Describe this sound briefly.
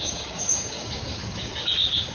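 Wildlife chorus.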